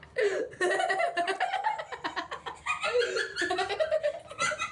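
Hearty human laughter, breaking into quick repeated pulses of giggling and chuckling.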